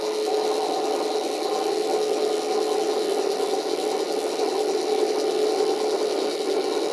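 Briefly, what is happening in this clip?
CNC-controlled fused-filament 3D printer running as it extrudes plastic: a steady whine over a rough, rasping mechanical noise, shifting a little in pitch at a few points.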